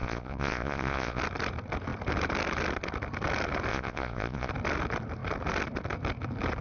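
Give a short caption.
Wind buffeting and handling noise on a moving camera's microphone: a steady, dense rumble with frequent crackles.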